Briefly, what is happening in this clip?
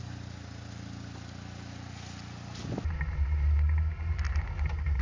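BMW R1150GS sidecar rig's boxer-twin engine running as the rig rides off.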